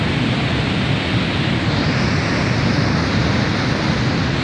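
Muddy flash floodwater rushing down a rocky channel, a loud, steady rush of water.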